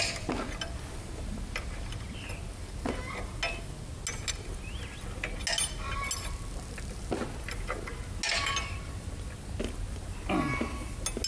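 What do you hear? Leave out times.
A box-end wrench working the belt tensioner nuts on a New Holland 451 sickle bar mower: faint, scattered metallic clicks and clinks, with runs of quick ticking as the wrench turns, loosening the tension on the drive belt.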